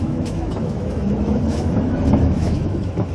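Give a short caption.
Cabin noise inside a moving vehicle: a steady low rumble of engine and road, with scattered rattles and clicks and muffled voices in the background.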